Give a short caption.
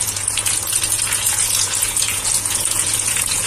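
Flour-coated chicken drumsticks deep-frying in a pot of hot oil: a steady sizzle with fine crackling.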